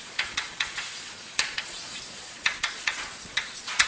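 Chalk writing on a blackboard: an irregular series of short, sharp taps and strokes, the loudest near the end.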